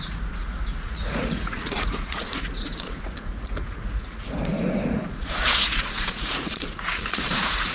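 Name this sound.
footsteps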